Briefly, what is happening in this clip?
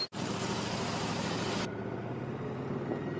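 Motorcycle engine running steadily while riding along a city street, with wind buffeting the microphone in several loud gusts.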